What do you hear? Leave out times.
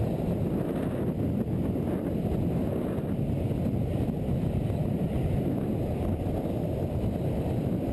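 Heavy wind rushing over the camera's microphone at downhill longboarding speed, mixed with the rumble of urethane wheels on asphalt; steady and loud throughout.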